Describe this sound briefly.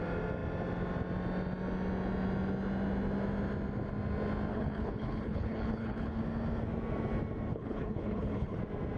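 Yamaha GTS1000's inline-four engine under full acceleration in top gear from about 100 to 200 km/h, its pitch rising slowly and steadily, with wind noise on the microphone.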